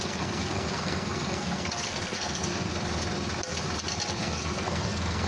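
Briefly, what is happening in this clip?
Nutmeg shelling machine running with a steady drive hum while nutmeg seeds rattle and crack inside it as their shells are broken, giving a dense crackling over the hum.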